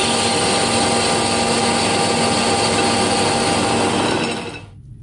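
Metal lathe running steadily with a whine, spinning a steel clutch disc against the cutting tool. The sound cuts off abruptly near the end.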